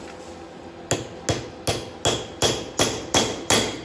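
Hammer striking a long steel punch set into a cast-iron vise body. Two light taps come first, then a steady run of ringing metallic strikes, a little under three a second, growing slightly louder.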